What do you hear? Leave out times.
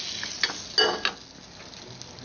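Diced chicken, onion and mushrooms sizzling in a frying pan, with two spells of loud stirring and scraping in the pan.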